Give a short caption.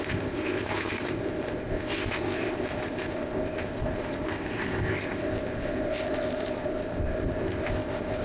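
A mailed package being opened by hand: irregular crinkling, rustling and tearing of the packaging, with sharper crackles now and then, over a faint steady hum.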